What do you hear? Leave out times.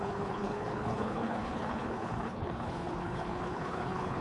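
A car engine accelerating hard from a standstill through the gears, heard from inside the cabin. Its pitch climbs steadily and breaks off and restarts lower a few times at the gear changes.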